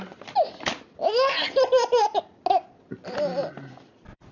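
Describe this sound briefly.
A baby laughing hysterically in repeated bursts as paper is torn in front of her, with short paper rips between the laughs.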